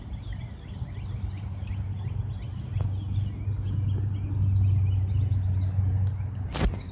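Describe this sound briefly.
Footsteps brushing and crunching through dry grass and leaf litter.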